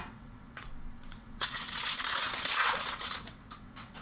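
Trading cards and their plastic packaging being handled: a few light clicks, then about a second and a half of crinkling and rustling in the middle, and a few more clicks near the end.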